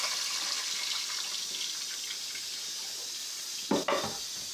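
Water hitting hot ghee with fried garlic and cumin in a steel pot, hissing and sizzling at first and dying down steadily. A short knock sounds about four seconds in.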